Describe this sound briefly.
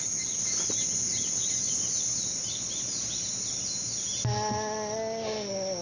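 Insects shrilling.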